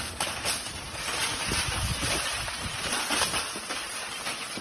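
Metal shopping cart rolling down a rough concrete slope: the wheels rumble on the concrete and the wire basket rattles and clatters, with some wind on the microphone.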